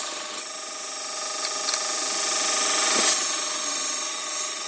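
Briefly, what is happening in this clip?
Belt grinder running with a steady hum while a steel knife blade is ground against its abrasive belt.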